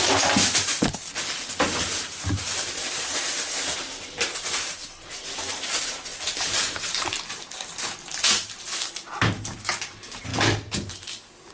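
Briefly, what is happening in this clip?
Plastic packaging crinkling and rustling in bursts as the packed hoses and papers are pulled out of a front-loading washing machine's steel drum, with a few sharp knocks.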